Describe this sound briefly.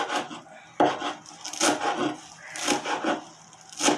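Large kitchen knife chopping fresh coriander on a wooden cutting board.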